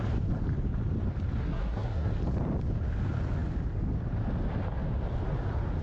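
Loud wind buffeting the microphone of a camera worn by a skier moving down a groomed run, over the steady hiss of skis sliding on snow, which swells briefly a few times as the skis turn.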